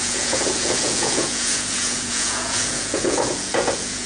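Chicken, capsicum and onion sizzling in a hot frying pan in a soy-based sauce, with chicken stock just added, giving a steady frying hiss. A few short knocks sound over it about a second in and again near the end.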